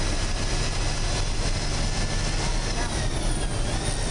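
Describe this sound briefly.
Ashok Leyland Viking bus's diesel engine running steadily at highway cruise, heard inside the cabin as a heavy low rumble mixed with road noise.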